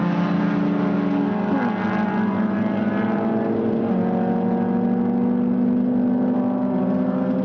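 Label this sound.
race car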